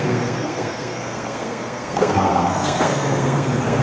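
Several electric 1/10-scale RC touring cars (Vintage Trans-Am class) running laps on a carpet track: a steady mix of high electric-motor whine and tyre noise, echoing in a large hall. It gets louder about two seconds in, with a couple of short knocks.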